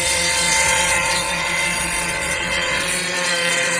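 Snapmaker 2.0 A350 CNC module's spindle running at about 12,000 RPM while its bit mills the MDF spoil board flat: a steady whine with the rasp of cutting wood.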